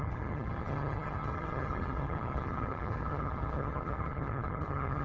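Numatic George canister vacuum cleaner running steadily, its bare metal wand sucking up a clump of loose fur, with a faint light ticking over the even suction noise.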